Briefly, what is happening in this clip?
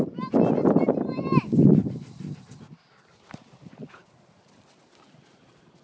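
A Doberman's play noises close to the microphone.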